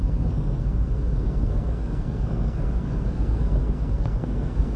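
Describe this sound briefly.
Steady low rumble of a car's engine and tyres on the road, heard from inside the cabin.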